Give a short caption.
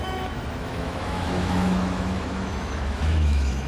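Busy city street traffic: cars and buses passing.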